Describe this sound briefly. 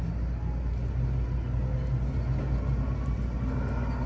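Hawk moth whirring its wings while clinging to a wall, warming up its flight muscles before take-off, heard close to the microphone as a steady low hum.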